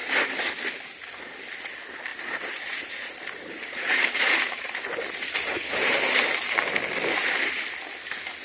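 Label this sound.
wind and snow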